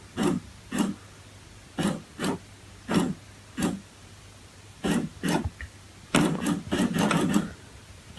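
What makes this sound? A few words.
toy motor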